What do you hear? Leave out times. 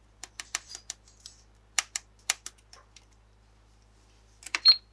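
Sharp plastic clicks and taps from handling a toy cash register and its play money and card.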